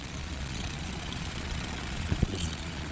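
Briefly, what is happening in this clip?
Several vintage farm tractors running as they drive slowly past in a line: a steady low engine sound with a few brief louder thumps.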